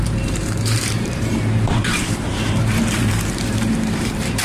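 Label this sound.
plastic packaging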